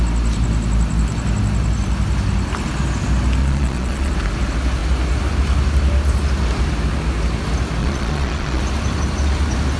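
Large diesel bus engine idling with a steady low rumble that swells a little around the middle.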